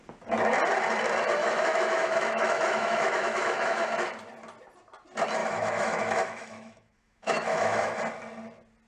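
Electric starter motor on a Toro Personal Pace mower whirring in three runs, a long one of about four seconds and then two short ones, with the spark plug out. The starter is not dropping its gear into the flywheel and not cranking fast enough, which the owner puts down to a weak battery.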